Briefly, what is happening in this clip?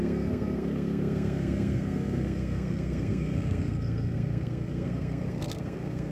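Motorcycle engine running steadily as it rides along a rough dirt road.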